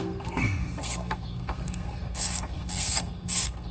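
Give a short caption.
Socket ratchet on a long extension turning a 6 mm hex (Allen) bit, backing out a motorcycle front brake caliper bolt.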